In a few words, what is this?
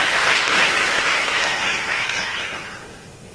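applause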